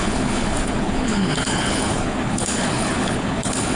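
Computer mouse clicking: several separate short clicks spread over a few seconds, above a faint steady hiss.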